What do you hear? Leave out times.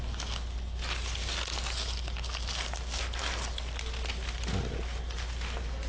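Pattern paper rustling and crinkling as taped paper pattern strips are handled and pulled up off a large sheet.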